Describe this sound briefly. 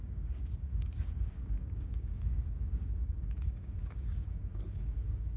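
Steady low rumble on the bridge of a container ship under way, the drone of the ship's engine and hull, with a few faint clicks.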